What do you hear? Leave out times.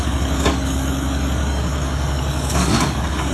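The engine of an old Northwest cable-operated power shovel running steadily as the machine digs.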